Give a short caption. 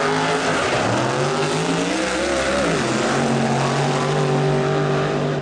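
No-prep drag cars' engines: a burnout with the engine revving hard.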